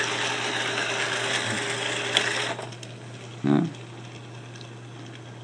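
Roomba-based robot's drive motors whirring with the wheels running on carpet, one motor mis-programmed to turn backwards; the whir drops off sharply about two and a half seconds in. A brief vocal sound follows about a second later.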